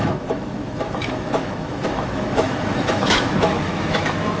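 Elliott 618 toolroom surface grinder running with a steady mechanical noise, with scattered sharp clicks as steel balls are moved about on its magnetic chuck.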